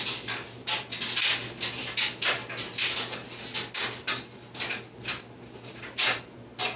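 A string of light, sharp clicks and taps, irregularly spaced at about two or three a second, the loudest about four seconds in.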